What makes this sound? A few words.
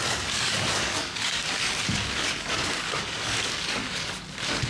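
bubble wrap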